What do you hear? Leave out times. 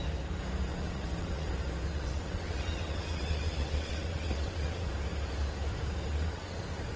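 Outdoor background noise: a steady low rumble under an even hiss, with a few short, faint high chirps.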